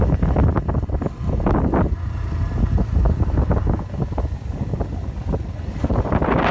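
Wind buffeting the microphone over the low rumble of a moving vehicle, with many short knocks and jolts throughout and a louder gust near the end.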